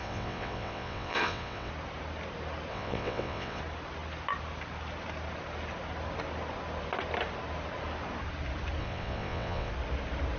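Camp cookware being handled on pavement: a sharp metal clank about one and a half seconds in, then a few lighter clinks and a quick double clink past the middle.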